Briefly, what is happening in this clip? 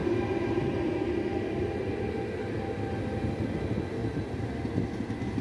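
Electric-locomotive-hauled regional passenger train running past on the platform track: a steady rumble of wheels on rail with some clickety-clack.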